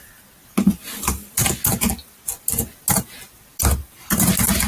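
Typing on a computer keyboard: uneven single keystrokes, then a quicker run of strokes near the end.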